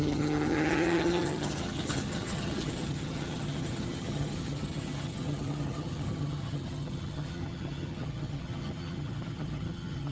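Yamaha MT-09 Y-AMT's 890 cc three-cylinder engine pulling hard, its note rising steadily for about two seconds. After that it settles into a lower, steadier note under wind rush.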